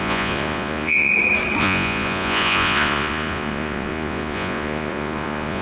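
A referee's whistle blows one sharp, steady blast lasting a little over a second, about half a second in. A few sharp knocks follow right after, over a steady rink hum.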